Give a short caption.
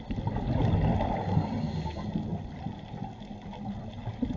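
Scuba diver breathing through a regulator, heard underwater.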